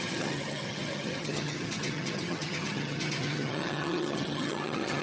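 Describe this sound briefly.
Steady machinery noise in a metal workshop.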